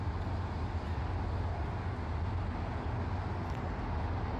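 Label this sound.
horn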